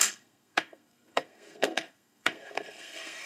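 Small plastic toy pieces being handled: a brief rustle, then four light clicks about half a second apart as a toy figure and plastic cookie accessories are knocked against a plastic shelf.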